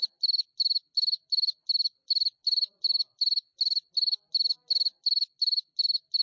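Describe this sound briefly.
Cricket chirping.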